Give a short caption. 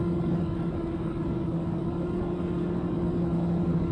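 Onboard sound of a 250-size FPV quadcopter's motors and propellers, a steady loud whine.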